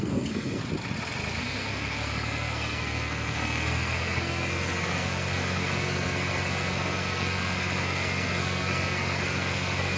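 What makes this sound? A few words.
tractor engine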